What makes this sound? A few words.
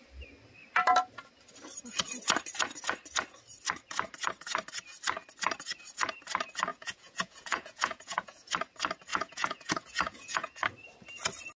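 knife chopping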